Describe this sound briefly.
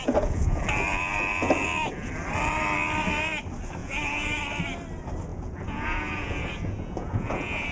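Sheep bleating again and again.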